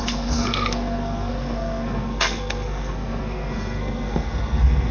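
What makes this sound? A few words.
room tone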